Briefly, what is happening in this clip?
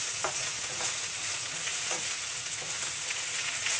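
Greens and garlic sizzling as they are sautéed in a stainless steel skillet, stirred with a wooden spoon, with a few light knocks and scrapes of the spoon against the pan.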